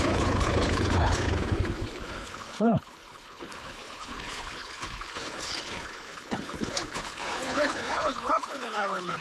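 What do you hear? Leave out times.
Dirt bike engine running at low speed, the throttle opened and eased off in short bursts.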